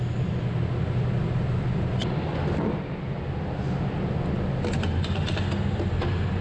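Steady low rumble with a few sharp clicks and knocks from pistol magazines and a pistol being handled on a shooting bench, the clicks bunching together about two thirds of the way in.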